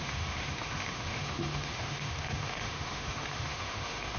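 Soft, steady sizzling with faint scattered crackles from a hot pan of sprouted moong sabzi, its gas flame already turned off.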